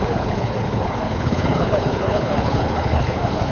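Several motorcycle and scooter engines idling together in a low steady rumble, with indistinct voices of people talking over them.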